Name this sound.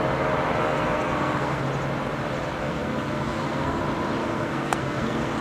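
mechanical hum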